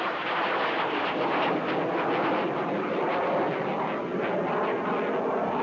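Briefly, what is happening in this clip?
A-4 Skyhawk jet flying overhead.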